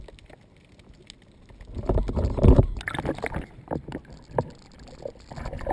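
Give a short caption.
Sea water sloshing and gurgling around a camera held at and just below the surface, in irregular bursts.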